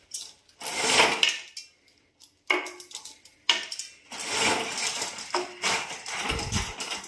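Plastic bead-chain cord of a zebra roller blind pulled in several strokes, the chain rattling through the blind's clutch as the blind rolls up.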